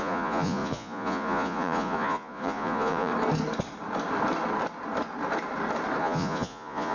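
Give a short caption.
1914 Economy model D hit-and-miss gas engine running and driving a belted machine through a flat belt.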